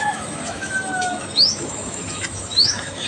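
Birds chirping faintly: thin whistled notes and two quick rising chirps, about one and a half and two and a half seconds in.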